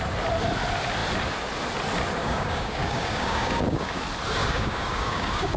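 Wind rumbling on the microphone of a camera carried on a moving electric dirt bike, with the electric motor's whine rising and falling in pitch.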